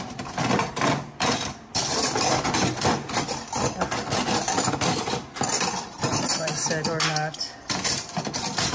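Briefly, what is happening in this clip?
Stainless steel cookie cutters, round cutter rings and a dumpling press clinking and rattling against each other and against plastic organizer trays in a wire-mesh drawer as they are moved around by hand. The clicks and knocks come quick and irregular throughout.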